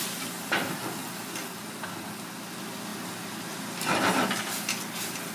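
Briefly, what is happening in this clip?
Clams and vegetables frying in a wok over a gas burner: a steady sizzle.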